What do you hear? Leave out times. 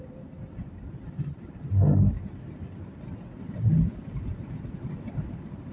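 Road and engine noise inside a moving car at highway speed: a steady low rumble.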